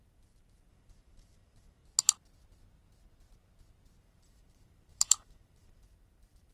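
Agouti cracking dry corn kernels with its teeth: two sharp double clicks, about three seconds apart.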